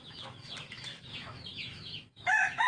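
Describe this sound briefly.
Chickens: a steady stream of short, high, descending peeps.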